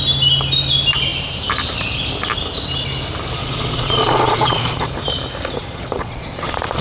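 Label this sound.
songbird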